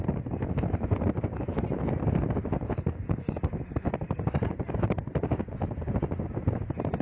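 Wind buffeting a phone microphone held at a car window, with a crackling, uneven rush over the steady rumble of the car driving at speed.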